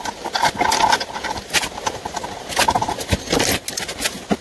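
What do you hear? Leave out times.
Irregular small clicks, taps and scraping of metal parts and wires being handled while charging coils are fitted by hand onto a small engine's crankcase.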